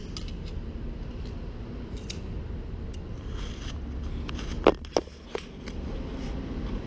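Utility knife blade scratching and tapping on a rough patched concrete floor: scattered short scrapes and clicks, with one sharp click about four and a half seconds in. A steady low rumble runs underneath.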